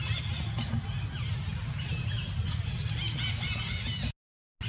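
Many short, high chirping animal calls over a steady low rumble, cutting out completely for about half a second near the end.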